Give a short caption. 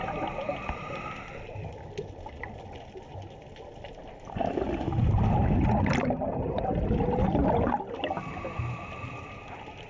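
A scuba diver breathing through a regulator.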